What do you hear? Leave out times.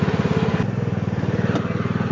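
Small river boat's motor running steadily with a fast, even pulse.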